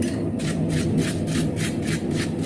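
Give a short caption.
Small ball-peen hammer striking a hot steel ring on a steel anvil face: a few single ringing blows.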